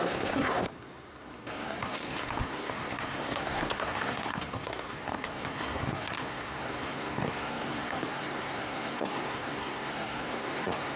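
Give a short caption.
Scattered crackles and snaps of dry leaves and twigs over a steady background hiss.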